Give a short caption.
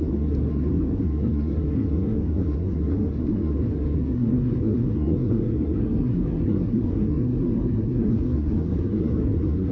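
Steady low rumble of cabin noise inside a Boeing 737-800 in flight: the CFM56 engines and the airflow over the fuselage, heard from a window seat, unchanging throughout.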